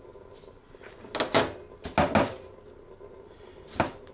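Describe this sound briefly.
Scattered sharp clicks and knocks of kitchen items being handled and set down during food preparation, over a faint steady hum.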